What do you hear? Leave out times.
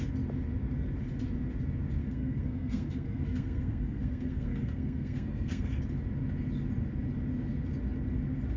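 Steady low rumble and hum inside an airliner cabin, with faint steady whines above it, from the aircraft's engines and air systems as it reaches the gate. A few brief clicks and rattles sound over it.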